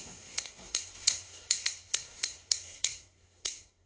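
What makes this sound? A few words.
clicking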